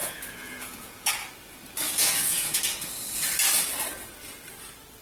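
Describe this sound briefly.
Felt-tip marker drawn along a steel rule on a sheet-metal blank: several short scratchy rubbing strokes.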